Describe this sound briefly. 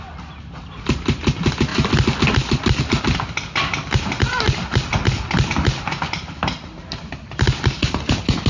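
Paintball markers firing rapid strings of shots, a fast rattle of sharp pops in bursts with short pauses between them.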